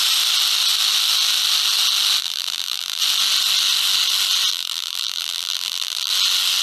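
Rattlesnake tail rattle: a steady, high, dry buzz made of very fast clicks, held at an even level.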